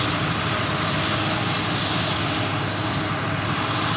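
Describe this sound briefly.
Claas Jaguar 820 self-propelled forage harvester running under full load while chopping maize.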